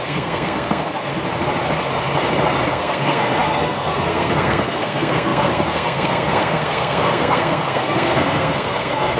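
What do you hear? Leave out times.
EH500 electric locomotive and its long train of container wagons running past, the wheels rumbling and clattering over the rails.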